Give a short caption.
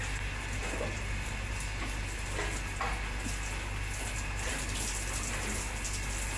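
Water spraying from a garden hose onto bare brick walls: a steady hiss and patter of spray over a steady low hum.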